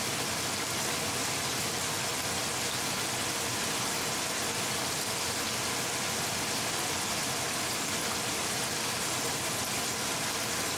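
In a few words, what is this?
background hiss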